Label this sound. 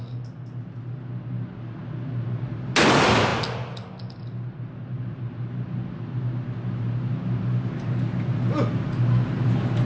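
shotgun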